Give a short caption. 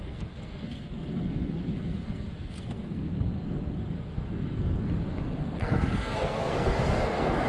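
Wind rumbling on the microphone over the wash of surf on the beach, with no clear single event.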